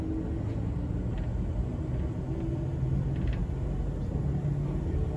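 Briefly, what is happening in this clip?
Enoden electric railcar running along the track, heard from inside the front of the car: a steady low rumble of wheels and motors with a hum.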